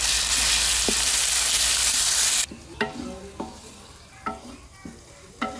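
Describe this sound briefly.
Fried onions with ginger and garlic paste sizzling in hot mustard oil in a metal karahi as they are stirred with a wooden spatula.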